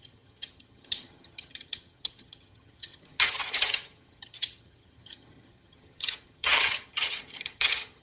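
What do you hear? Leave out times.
Small plastic Lego pieces clicking and clattering as they are rummaged out of a loose pile and pressed onto a model: irregular short clicks.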